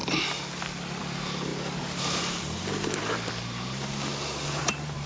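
A motor engine running steadily, its pitch stepping down a little about halfway through, with a couple of dull knocks from a pole pushing greens down into a metal drum.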